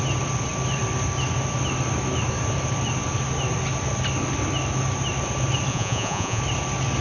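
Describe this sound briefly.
Night-time insect chorus: crickets keep up a steady high-pitched trill.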